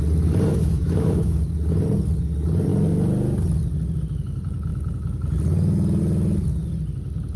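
Harley-Davidson V-Rod Muscle's liquid-cooled Revolution V-twin running just after an oil change, with the throttle blipped several times so the revs swell and fall back. The bike is being run up toward operating temperature so the fresh oil can settle before the level is checked.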